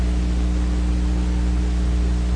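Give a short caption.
Steady electrical mains hum with a few higher overtones over even hiss: the background noise of an old film soundtrack, with nothing else happening.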